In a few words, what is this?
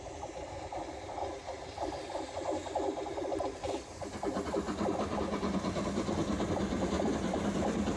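steam train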